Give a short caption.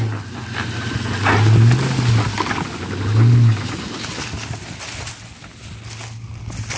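Pickup truck engine pulling a BMW E30 out of a field on a tow strap.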